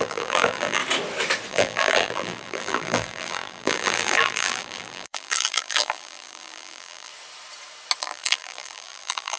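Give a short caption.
Parts and screws of a fishing rod rack being handled.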